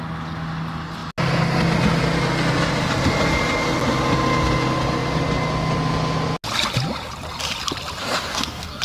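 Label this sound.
water, motor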